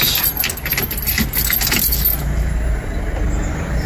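Car keys jangling on their ring, with a few clicks, as the ignition key is turned to switch on the ignition; the jingling dies away about two and a half seconds in.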